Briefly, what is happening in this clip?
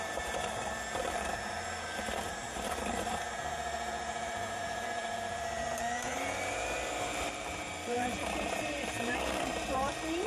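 Electric hand mixer beating egg whites and sugar into meringue in a stainless steel bowl.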